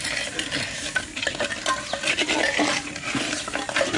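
A ladle stirring chicken curry in a clay pot, with irregular scrapes and knocks against the pot and a faint sizzle.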